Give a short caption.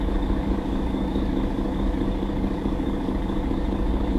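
Mercedes-Benz Citaro G C2 articulated city bus idling steadily at a stop, its engine giving a constant hum.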